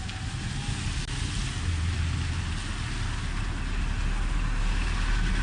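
Road traffic in the rain: a minibus engine running as it drives past close by, its tyres hissing through water on the wet road, over a steady rush of rain and traffic noise. The engine hum grows louder through the second half as the bus comes alongside.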